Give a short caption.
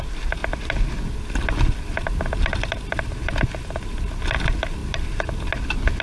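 Wind buffeting the microphone of a camera riding along on a bicycle: a steady low rumble.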